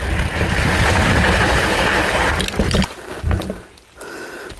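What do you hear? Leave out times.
Wind buffeting the camera's microphone, with a mountain bike rattling and its tyres crunching over a rough dirt trail on a fast descent.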